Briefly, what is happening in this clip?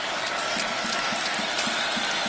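Football stadium crowd: a steady din of many voices with scattered sharp claps and shouts.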